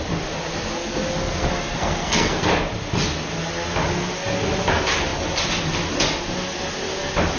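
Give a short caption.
Combat robots hitting each other: about a dozen sharp hits, some in quick pairs, as an egg-beater drum spinner's teeth strike a big-wheeled robot's wheels, over a steady low motor hum.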